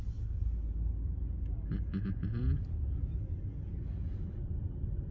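Low, steady engine and road rumble inside a Mercedes A-Class cabin as the car rolls along, with a brief voice about one and a half seconds in.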